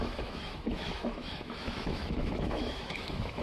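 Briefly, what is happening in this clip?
Mountain bike riding down a dirt forest trail: tyres rolling over dirt, roots and leaves, with a steady stream of rattles and knocks from the bike over the bumps.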